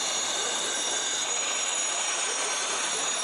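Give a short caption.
Steady high jet-like whine of an N scale Union Pacific gas turbine locomotive's sound decoder, heard through the model's small speaker, mixed with the rolling noise of N scale freight cars passing on the track.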